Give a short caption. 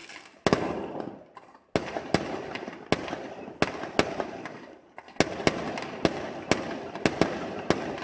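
Aerial fireworks display: a rapid, continuous run of sharp bangs from bursting shells.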